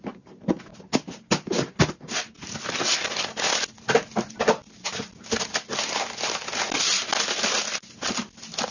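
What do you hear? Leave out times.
Paper and disposable plastic gloves crinkling as gloved hands fold and tuck white paper sheets around meat in plastic storage boxes. The crinkling comes in bursts with short pauses and many small sharp crackles.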